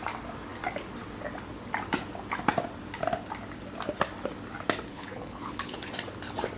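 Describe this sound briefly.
Boxer dog's mouth and nose up against the phone: irregular wet clicks, snaps and snuffles from its muzzle.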